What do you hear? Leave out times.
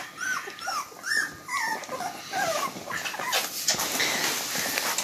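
Newborn beagle puppies whimpering in a quick series of short, high whines.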